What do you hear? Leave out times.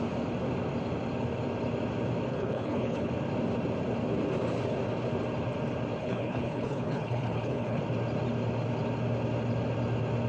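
International garbage truck with a Heil body, its diesel engine running steadily.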